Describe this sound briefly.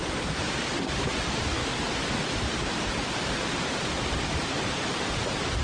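Steady rain falling on forest foliage: an even hiss with an occasional faint tap.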